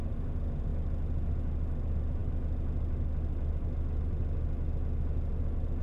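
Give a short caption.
Cabin sound of a Mitsubishi Fuso New Aerostar PJ-MP37JK city bus: its diesel engine and running gear going steadily with a deep low drone.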